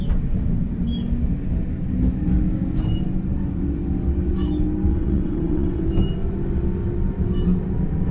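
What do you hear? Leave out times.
Onboard running sound of JR 311 series motor car KuMoHa 311-2 as the train gathers speed. The traction motor and gear whine rises steadily in pitch over the low rumble of the wheels, with scattered clicks over rail joints. It grows louder.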